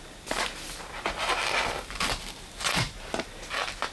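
Razor knife slicing across a kraft-faced R-13 fiberglass insulation batt, held flat under a level used as a straightedge. Faint scattered scratches and rustles of the blade through paper facing and fiberglass, with one louder stroke about three seconds in.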